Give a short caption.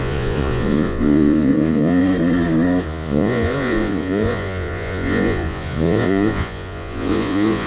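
Two-stroke Yamaha dirt bike engine heard on board, revving up and easing off again and again, about six surges, as the rider works the throttle through a trail section.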